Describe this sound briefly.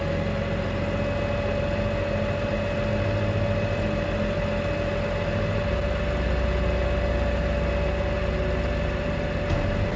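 Utility bucket truck's engine running while its hydraulic boom lifts the bucket.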